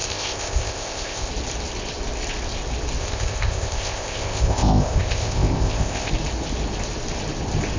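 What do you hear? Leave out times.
Steady rain falling, with several low rumbles of thunder swelling and fading.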